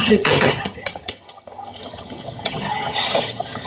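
Kitchen handling sounds as cabbage is added by hand to a pot of lomi: a few sharp clicks in the first second, then a soft rustle about three seconds in.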